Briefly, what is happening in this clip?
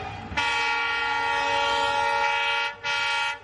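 An Indian Railways electric locomotive's horn sounding in long steady blasts over the rumble of the passing train.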